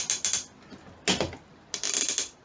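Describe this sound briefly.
Hand rivet gun setting pop rivets through a road-case latch: repeated squeezes of the handles make clusters of metallic clicks and short ratchet-like rasps. Several single sharp clicks stand out.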